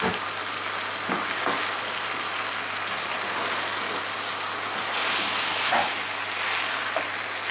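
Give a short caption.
Chopped courgettes sizzling in a non-stick pan over high heat, stirred now and then with a spatula that scrapes and knocks against the pan in short clicks.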